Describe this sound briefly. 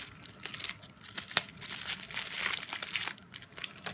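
Plastic packaging crinkling and rustling in repeated bursts as a parcel is unwrapped by hand: a grey poly mailer bag and clear plastic wrapping.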